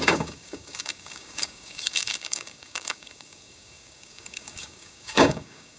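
Clear plastic packaging bags crinkling and rustling as they are handled, with scattered crackles. A single sharp knock near the end is the loudest sound.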